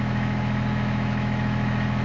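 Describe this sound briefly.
Kubota BX23S compact tractor's three-cylinder diesel engine idling steadily.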